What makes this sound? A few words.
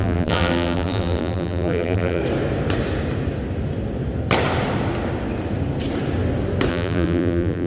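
badminton racket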